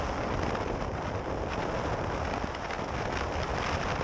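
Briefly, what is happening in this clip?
Heavy wind buffeting on a chest-mounted microphone while riding a 2013 Kawasaki Ninja 300 motorcycle.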